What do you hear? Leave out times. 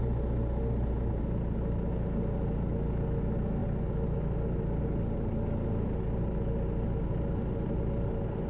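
A John Deere tractor's diesel engine running steadily as its front-end loader works pallet forks to lift a pallet.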